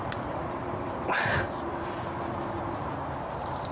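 One short vocal sound with a falling pitch, about one and a half seconds in, over faint outdoor background.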